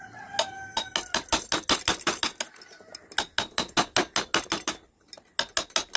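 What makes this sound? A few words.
wood carving chisel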